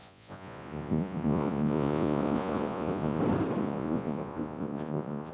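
A loud, rolling rumble with a crackling edge, swelling about half a second in and holding steady.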